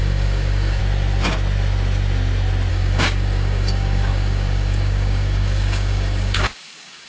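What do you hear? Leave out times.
Bobcat 751 skid-steer loader's diesel engine running steadily.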